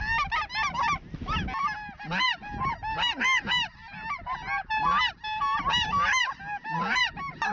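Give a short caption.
Snow geese honking constantly, a dense chorus of many short, high calls overlapping.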